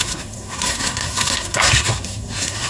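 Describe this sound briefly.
Handling noise from a paper notebook on a wooden desk: paper rustling with scattered small knocks and taps.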